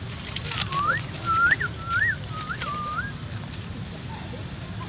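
Baby long-tailed macaque crying: a quick run of about five short coo calls, each sweeping up in pitch, over about two and a half seconds.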